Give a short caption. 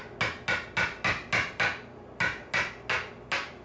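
A hammer strikes the handle of a screwdriver set in the eye of a whole coconut, driving it in to open the hole wider. A few light taps come first.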